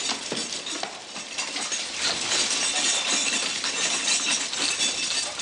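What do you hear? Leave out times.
Crammed-full household dishwasher running, its load crashing and rattling in a continuous racket loud enough to be taken for a tram.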